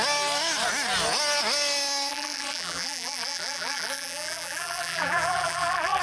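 Radio-controlled car's motor whining and revving up and down as it is driven hard, its pitch swooping up and falling back again and again with each burst of throttle.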